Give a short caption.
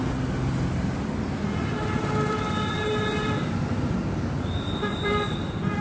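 Steady street traffic noise with vehicle horns honking.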